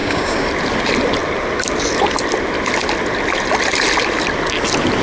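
Steady lapping and flowing of river water, broken by scattered small sharp clicks and splashes, the strongest about two seconds in, as a hooked trout thrashes at the surface on the end of a fly line.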